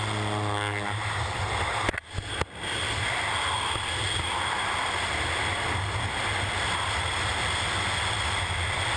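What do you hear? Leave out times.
Wind and engine noise at the open door of a propeller jump plane in flight.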